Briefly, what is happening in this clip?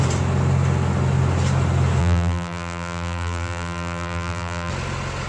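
Diesel engines of cotton-harvesting machinery, a John Deere 9996 cotton picker and a tractor-driven module builder, running steadily.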